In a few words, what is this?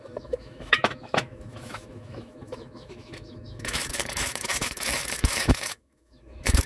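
welder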